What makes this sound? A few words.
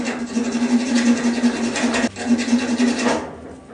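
hand file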